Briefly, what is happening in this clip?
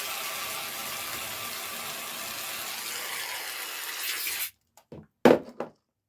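Aerosol can of whipped cream spraying.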